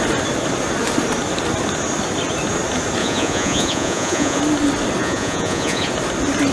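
Bush ambience: a steady high-pitched insect drone, with a few short bird chirps scattered through it.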